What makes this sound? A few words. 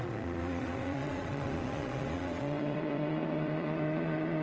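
outboard engine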